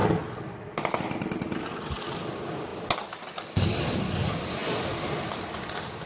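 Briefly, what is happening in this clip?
Heavy gunfire.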